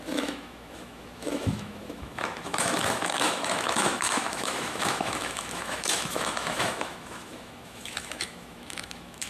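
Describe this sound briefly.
Close-up eating sounds of a crisp snack.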